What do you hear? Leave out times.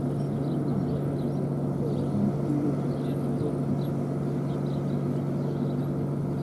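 Steady low hum, as of a motor or generator running, over faint outdoor background with small high chirps.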